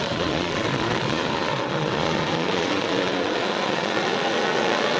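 Engines of several dirt-track race cars running at speed around the clay oval, a loud, steady sound that doesn't let up.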